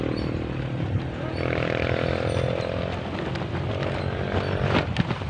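Wind rumbling on the microphone of a moving bicycle, with the steady buzz of a small engine, loudest about one and a half seconds in. A sharp click near the end.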